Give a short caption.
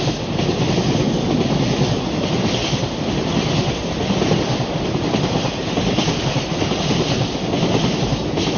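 A diesel-hauled container freight train passing close below.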